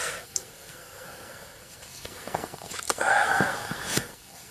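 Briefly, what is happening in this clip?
Two soft, breathy noises like breaths through the nose.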